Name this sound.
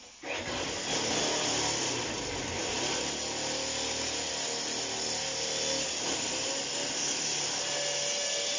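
power tool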